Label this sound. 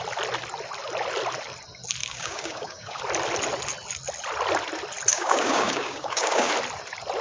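water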